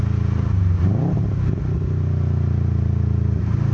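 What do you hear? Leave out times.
Subaru WRX hatchback's turbocharged boxer flat-four heard at the quad exhaust tips of a Nameless Performance axle-back with 5-inch resonators, while driving. It revs up through the gears several times, the pitch dropping at each shift.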